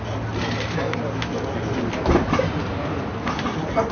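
Gym room sound: indistinct background voices over a steady low hum, with a few short sharp sounds and a louder voice-like sound about two seconds in.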